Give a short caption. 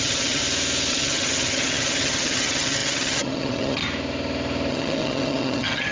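Handheld plasma cutter cutting a quarter-inch steel plate.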